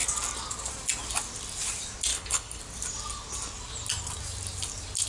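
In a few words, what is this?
rooster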